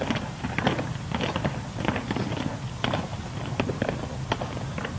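Boot steps of a uniformed troop marching on pavement: many sharp, uneven footfalls, several a second, over a low steady hum.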